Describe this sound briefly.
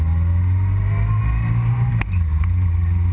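2001 Honda CBR600 F4i's inline-four engine pulling away and accelerating.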